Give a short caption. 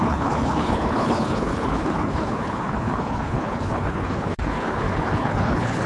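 Street traffic noise: a steady wash of passing cars and engines.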